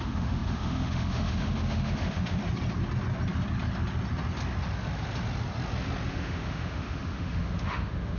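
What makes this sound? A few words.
vehicle engine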